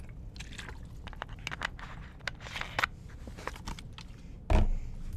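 Scattered rustling and light clicks of handling noise, with one loud, low thump about four and a half seconds in.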